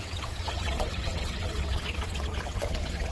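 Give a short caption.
Water pouring steadily from a spillway outlet into a koi pond, splashing and trickling into the surface.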